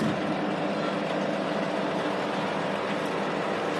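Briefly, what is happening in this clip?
Large vehicle engine idling steadily.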